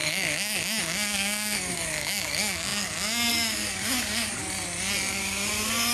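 Small glow-fuel engine of a vintage 1/8-scale Todoroki Road Ace RC car. Its pitch rises and falls in quick repeated swings as the throttle is worked through the corners. Near the end the pitch climbs steadily as the car accelerates.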